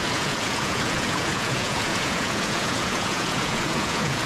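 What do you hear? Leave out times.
Steady rushing of a shallow, stony river flowing past.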